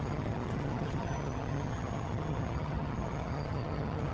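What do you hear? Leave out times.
Long-reach demolition excavator's diesel engine running steadily, a continuous low rumble, as its hydraulic arm moves the grapple. Faint high whines come and go above it.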